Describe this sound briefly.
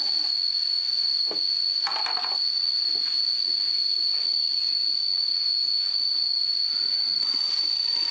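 A steady, shrill high-pitched drone holds at one pitch throughout, with scattered light clicks and knocks beneath it.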